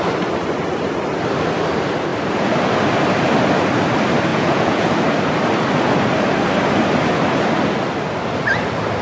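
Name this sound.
creek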